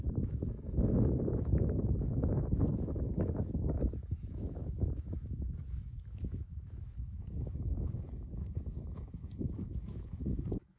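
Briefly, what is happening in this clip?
Wind buffeting the camera's microphone.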